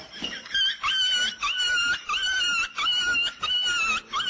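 Cat meowing over and over: about seven high, even-pitched cries of about half a second each, in quick succession.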